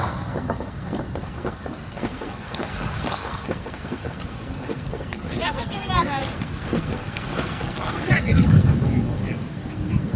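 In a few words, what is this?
wind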